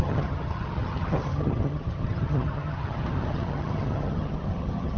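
City street traffic passing on the road, with wind rumbling on the microphone.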